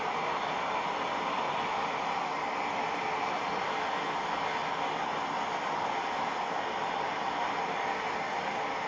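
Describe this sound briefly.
Small homemade box forge's burner running with a steady, even rush of flame noise while a knife blade heats in its mouth.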